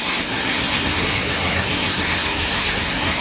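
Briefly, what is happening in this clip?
Band sawmill running steadily, its blade cutting a teak log lengthwise.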